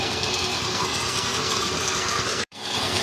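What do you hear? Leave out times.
Portable concrete mixer's engine running steadily with the drum turning.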